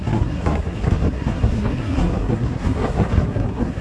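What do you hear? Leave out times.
Loud wind buffeting on the microphone of a BMW F 850 GS motorcycle under way, with its engine and road noise running steadily underneath.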